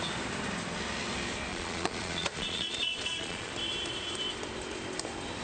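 Steady din of street traffic, with brief high-pitched horn toots now and then and a few sharp clicks.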